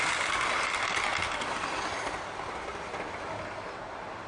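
Model railway locomotive passing close by on the track: a high whine with rapid wheel clicks over the rails, dying away about two seconds in. It runs less quietly than usual, a noise the owner thinks comes from the pickup wheels rather than the motor.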